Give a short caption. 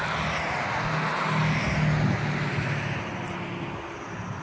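Road traffic.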